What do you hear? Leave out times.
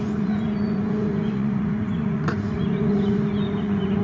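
Steady engine drone, an even pitched hum with a higher overtone, from passing traffic or an aircraft overhead.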